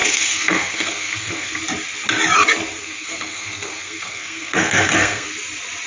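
Metal ladle stirring and scraping cabbage around a metal kadai, four louder scrapes against the pan, over a steady sizzle of the cabbage frying in oil with water just poured in.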